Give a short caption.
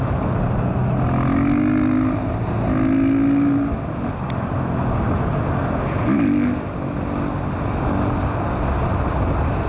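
KTM SMC R supermoto's single-cylinder engine run hard.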